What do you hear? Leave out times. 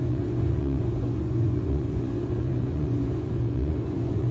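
Sea Rayder F16's Sportjet jet-drive engine running at a steady part throttle, holding the boat at about 20 mph.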